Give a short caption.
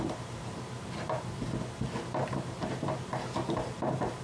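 Small screwdriver driving in the bottom-cover screws of an Intel NUC mini PC.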